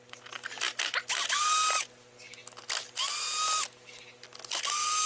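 Ridgid cordless drill-driver backing out airbox screws. There are three short runs of the motor, each winding up to a steady whine. Small clicks and knocks come between the runs.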